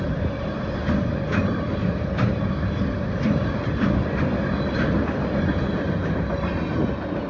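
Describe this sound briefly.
Freight train of open-top hopper cars rolling past at speed.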